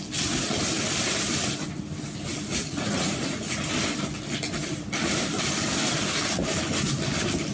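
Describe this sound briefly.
Plastic squishy packaging rustling and crinkling as it is handled, in several waves.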